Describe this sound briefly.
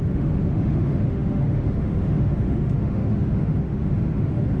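Steady cabin noise of a Boeing 787-9 in flight: the engine and airflow roar heard from a window seat over the wing.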